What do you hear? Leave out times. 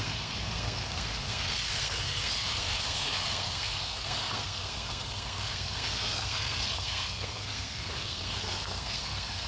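Lemongrass-coated pork cutlets sizzling and crackling steadily in hot oil in a steel pan, with stirring.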